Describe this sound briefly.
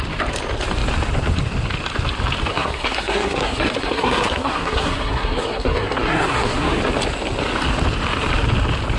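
Mountain bike being ridden along a trail: wind rumbling on the microphone over continuous tyre noise from the trail surface and clatter from the bike.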